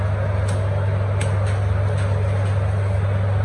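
A loud, steady low machine hum with a noisy hiss over it and several faint light clicks.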